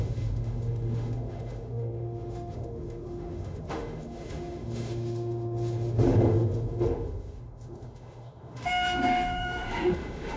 Sound effects > Other mechanisms, engines, machines
MACHElev-Samsung Galaxy Smartphone, CU Elevator, Doors Closing, Operating, Opening Nicholas Judy TDC
Elevator doors closing, operating and opening with beeps. Recorded at Short Pump Town Center.